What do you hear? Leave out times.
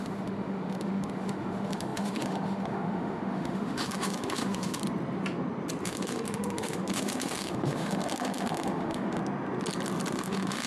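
Clear plastic packaging bags crinkling and rustling in irregular bursts as small toy charms are handled and unwrapped.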